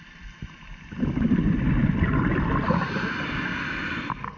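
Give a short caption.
A scuba diver breathing through a regulator underwater.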